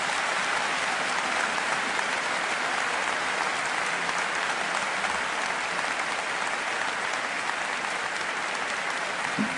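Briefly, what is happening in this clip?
Large concert-hall audience applauding steadily after an orchestral performance ends.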